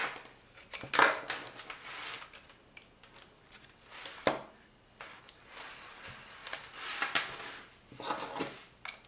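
Handling noise from a KAIWEETS HT208D clamp meter and its thermocouple probe: rustling of the probe wire and irregular plastic taps and clicks, with one sharp click about halfway through as the probe's plug is pushed into the meter's input terminals.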